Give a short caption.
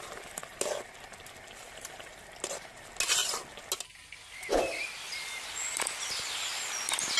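A metal ladle knocks and scrapes against an aluminium pan while stirring cooked greens, in quick irregular clicks.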